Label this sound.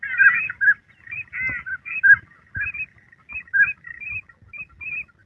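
bird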